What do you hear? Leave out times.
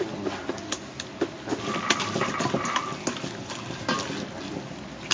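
A metal fork clicking and scraping against a stainless steel bowl in irregular taps, with wet squelching as raw seasoned crocodile meat is turned and pressed by gloved hands.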